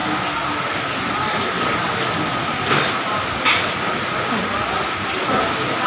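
Steady background din of a busy hawker centre: indistinct voices and a continuous hum, with two sharp knocks about three seconds in and again half a second later.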